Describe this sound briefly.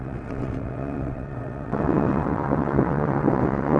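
Steady road noise and engine hum inside a moving car.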